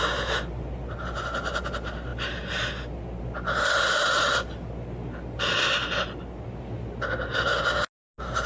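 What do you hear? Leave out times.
Heavy-breathing meme audio: a person panting in short, quick breaths, with one longer, louder gasping breath in each pass.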